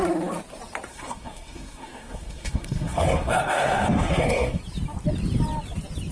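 A rooster crows once, a long call beginning about three seconds in and falling in pitch at its end, after a short chicken call at the very start.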